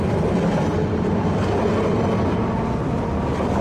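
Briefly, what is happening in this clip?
Tosaden streetcar running along its street tracks: a steady rumble of wheels on rail with a low hum.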